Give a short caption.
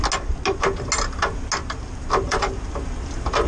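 Sharp metallic clicks and taps from a hand tool working on metal parts under a truck's front end, coming in short irregular runs of a few clicks each.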